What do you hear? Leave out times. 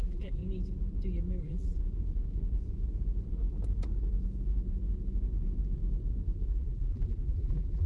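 Low, steady rumble of a car's engine and tyres heard from inside the cabin as it drives slowly off the ferry down the vehicle ramp.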